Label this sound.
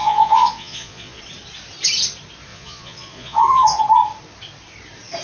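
zebra dove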